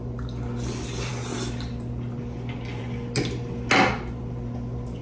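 Metal fork knocking against a glass baking dish while eating: a light tap, then one sharp clink with a short ring about three and a half seconds in, over a steady low hum.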